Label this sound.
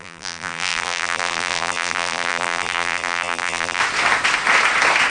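audience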